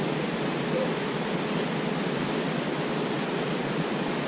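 A steady, even hiss of background noise with no distinct sounds in it.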